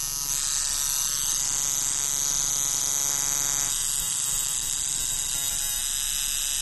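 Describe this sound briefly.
Coil tattoo machine buzzing steadily while lining a tattoo freehand on skin.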